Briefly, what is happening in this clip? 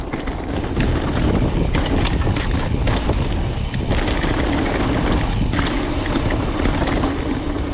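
Wind rushing over the GoPro's microphone and a Specialized Stumpjumper mountain bike's tyres rolling fast over a dirt trail. Frequent small knocks and rattles come from the bike over bumps.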